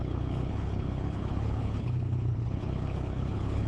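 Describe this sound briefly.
Quad bike engine running under way while riding over sand.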